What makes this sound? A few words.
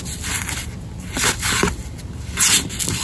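baseball cards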